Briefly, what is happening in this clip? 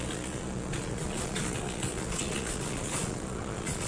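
Fingertip tapping on a nail printer's touchscreen: scattered, irregular light clicks over a faint steady hum.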